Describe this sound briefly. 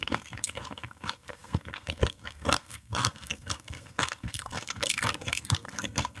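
Close-miked wet chewing and crunching of raw silver pomfret (butterfish) sashimi, sliced after being frozen. The sound is a steady run of rapid crackles and squishes.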